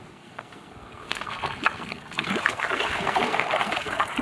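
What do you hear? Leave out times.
A hooked fish thrashing and splashing at the water's surface beside a canoe as it is brought to the landing net.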